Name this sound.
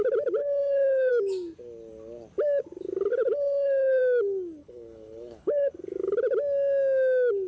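dove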